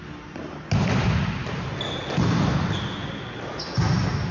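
Three sharp hits of a volleyball, about a second and a half apart, each echoing in the hall, with faint high squeaks between them.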